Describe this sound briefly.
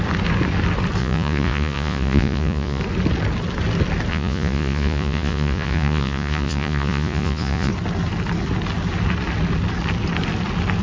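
Bicycle rolling along a forest track.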